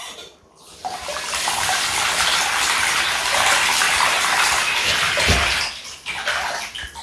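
Bathroom mixer tap turned on and water running into the sink basin as a steady hiss for about five seconds, then dying away. A single low thump near the end is the loudest moment, followed by a few light clicks.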